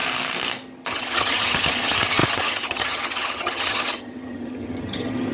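Wire-feed (MIG) welder arc crackling as a steel plate is welded to a frame: a short burst under a second long, a brief stop, then a longer run of about three seconds with sharp pops through it, ending about four seconds in.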